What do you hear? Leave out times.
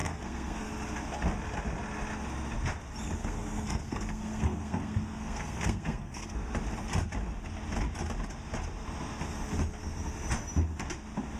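Crane Carrier LET2 rear-load garbage truck's diesel engine running steadily while plastic wheeled carts are tipped and knocked against the rear hopper of its Leach 2R-II packer, with repeated sharp knocks and clatter.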